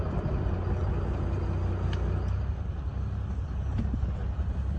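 Fishing boat's engine running with a steady low rumble.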